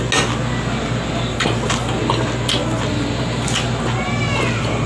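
Close-up eating sounds: chewing with sharp mouth clicks and smacks, the loudest just after the start. A brief high cry that rises and falls comes about four seconds in.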